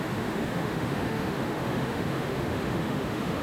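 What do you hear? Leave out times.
Fast water rushing out below a dam, churning into white water.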